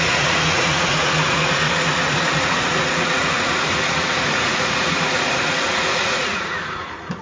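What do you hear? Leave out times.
Veggie Bullet electric spiralizer motor running steadily as a sweet potato is pushed through its ribbon blade.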